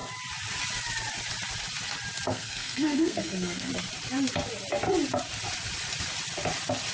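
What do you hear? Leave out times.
Chopped onion sizzling in a nonstick frying pan while a wooden spatula stirs it, scraping and knocking against the pan many times over a steady frying hiss.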